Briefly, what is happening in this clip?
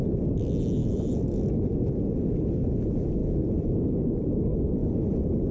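Wind buffeting the camera's microphone: a steady, dull rumble.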